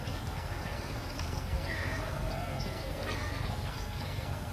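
Crows cawing a few short times over a steady low outdoor rumble.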